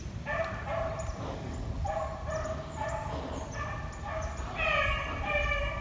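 Rabbit-hunting dogs baying faintly in the distance: a string of drawn-out bays, a little louder about four and a half seconds in, the sound of the dogs running a rabbit's trail.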